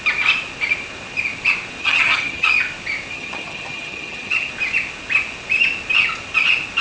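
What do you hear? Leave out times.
Pair of cockatiels calling during mating.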